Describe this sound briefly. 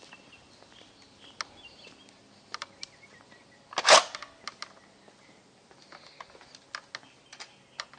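Tek Recon toy blaster firing.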